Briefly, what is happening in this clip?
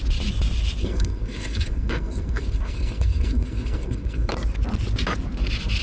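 Coloured pencil shading on paper: faint scratchy strokes in short spells, with a few sharp clicks.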